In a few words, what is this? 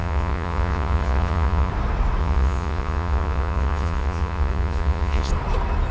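road vehicle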